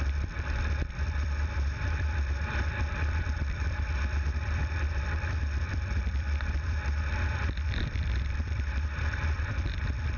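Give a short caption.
Wind buffeting the microphone of a handlebar-mounted GoPro as the bicycle rides along, a steady loud low rumble with hiss above it.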